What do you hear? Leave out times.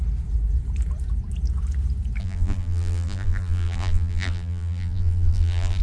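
Scattered wet clicks and squelches of a hand handling small fish on a lotus leaf and pulling them from shallow mud, over a steady low rumble.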